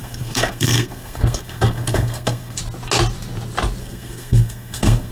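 Irregular clicks and taps of hands and a cutting blade working at the seals along the side of a metal Panini Flawless card briefcase, with two heavier knocks on the case near the end.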